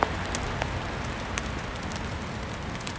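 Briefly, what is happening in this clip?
Outdoor ambience: a steady low rumble with a light haze over it, and scattered faint ticks and clicks that come at uneven intervals.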